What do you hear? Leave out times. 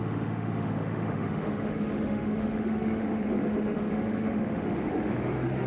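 Diesel engine of heavy earthmoving equipment running steadily.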